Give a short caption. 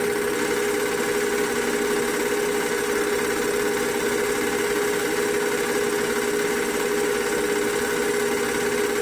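A steady mechanical hum at one constant pitch, with a faint hiss beneath it; it never rises, falls or breaks.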